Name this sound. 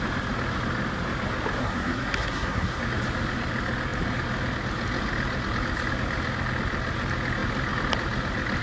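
boat motor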